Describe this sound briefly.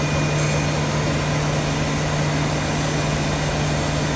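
Doosan Puma 400 LB CNC lathe running with coolant spraying inside its enclosure: a steady low machine hum over an even hiss.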